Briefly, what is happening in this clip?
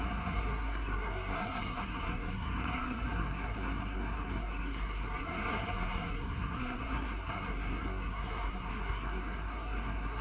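Bandolero race car's single-cylinder Briggs & Stratton engine running hard on track, heard from inside the cockpit. It makes a steady, loud drone with a whine whose pitch wavers slightly up and down.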